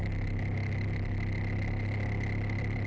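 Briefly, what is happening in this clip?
Motorcycle engine running steadily at cruising speed, recorded from the rider's own bike, loud and unchanging, with a steady high whine above it.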